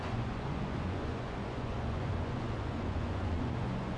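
Steady, even hiss of room and recording background noise, with a faint low hum underneath.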